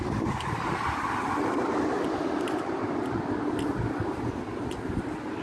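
Street traffic noise from a motor vehicle passing nearby, swelling about one and a half seconds in and staying steady, over a low rumble of wind on the microphone.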